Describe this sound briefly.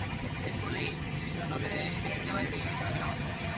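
Background voices over a steady low rumble like an idling engine.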